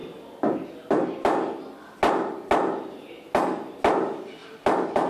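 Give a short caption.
Mallet tapping a 60 x 60 cm polished floor tile down to bed it into the adhesive.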